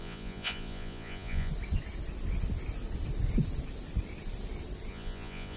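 Steady high-pitched insect chorus. A single sharp click comes less than a second in, and a few soft low thumps follow from handling the rod and reel.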